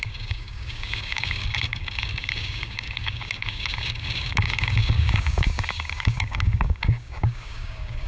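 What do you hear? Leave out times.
Wind buffeting the microphone high up on a parasail: a heavy, uneven low rumble with frequent sharp knocks and crackles from the mic being jostled.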